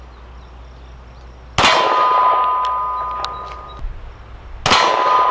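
Two shots from a Taurus G3c 9mm pistol firing hollow-point defense rounds, about three seconds apart. Each shot is followed by a metallic ring that dies away over about two seconds.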